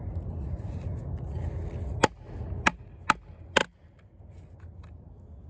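A baton striking the spine of a Kizer Justice II D2-steel fixed-blade knife to drive it through hardwood: four sharp knocks about half a second apart, after a low rumbling noise.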